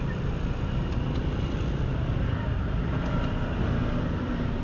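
Steady road and engine noise heard from a motorcycle crawling through a traffic jam, with the surrounding vehicles running close by.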